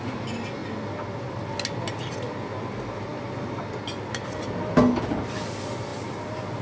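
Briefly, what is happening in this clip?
A metal spoon scraping purée out of a stainless steel saucepan and clinking against it and small porcelain bowls: scattered light clinks and scrapes over a steady background hum.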